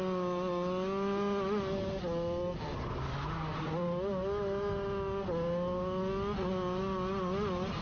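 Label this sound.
kart engine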